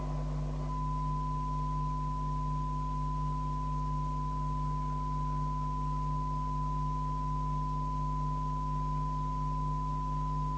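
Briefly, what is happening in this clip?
A single steady test tone from the Harrier CBX CB radio's receiver as it picks up a modulated signal from a signal generator, over a constant low hum.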